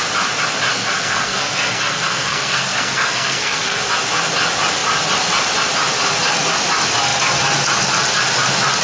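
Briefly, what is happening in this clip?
Model trains running round a multi-track model railway layout.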